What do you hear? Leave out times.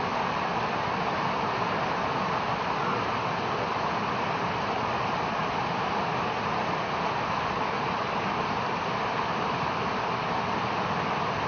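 Steady rush of a fast-flowing mountain river, an even noise without breaks or changes.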